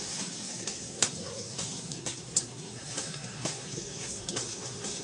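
Meat curry simmering in a metal pan over a wood fire as a metal ladle stirs it, a steady bubbling hiss with scattered sharp clicks of the ladle against the pan and the fire crackling. The rice flour thickening the curry gives this stage of the cooking.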